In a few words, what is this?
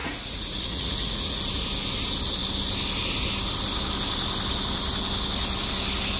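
cicadas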